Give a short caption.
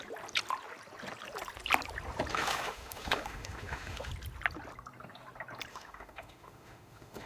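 Canoe paddling: water splashing and lapping against the canoe's hull.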